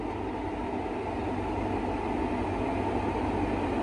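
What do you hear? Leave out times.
WAP-4 electric locomotive rolling slowly closer at a station, a steady mechanical hum of its running gear and electrics growing evenly louder as it draws level and passes.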